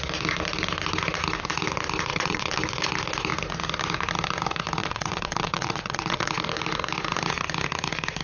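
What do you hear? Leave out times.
Paper and cardboard packaging of an iPhone 13 box handled close to the microphone.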